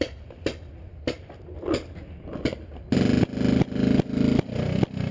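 Paintball marker firing: sharp shots at first, scattered about every half second. About three seconds in, a loud steady motor whir sets in, with shots coming quickly, two or three a second.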